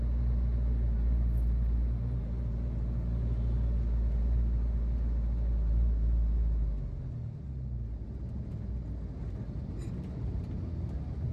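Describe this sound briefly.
Engine of a moving road vehicle running steadily along a busy city street, in a mix of traffic noise and short horn toots.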